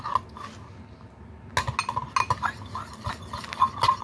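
Metal butter knife clinking and scraping against the side of a dish while stirring a cookie-and-milk mixture, in a quick irregular run of clinks from about two seconds in.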